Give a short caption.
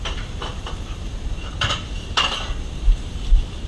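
Metal pans and utensils clattering.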